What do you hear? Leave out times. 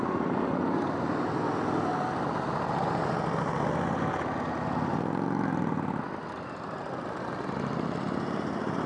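A line of motorcycles riding past one after another, the engine noise swelling and fading as each bike goes by, with a group of cruisers among them.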